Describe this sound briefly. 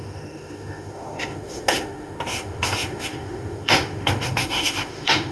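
Steel spoon clicking and scraping against a small steel bowl while stirring thick chutney.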